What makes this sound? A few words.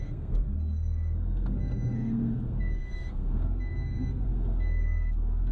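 reversing alarm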